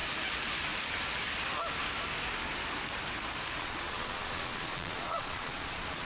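Canada goose honking twice, two short calls about three and a half seconds apart, over a steady even background noise.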